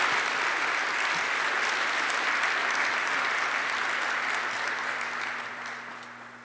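Audience applauding steadily, the clapping fading over the last second or two and then cutting off.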